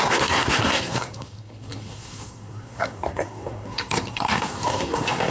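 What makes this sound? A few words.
dog chewing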